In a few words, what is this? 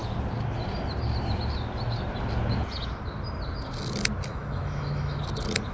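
scissors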